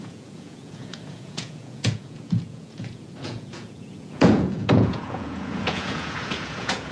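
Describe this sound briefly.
Scattered knocks and clicks of handling and movement.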